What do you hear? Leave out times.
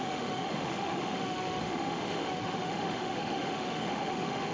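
Steady jet-engine noise of C-17 transport aircraft.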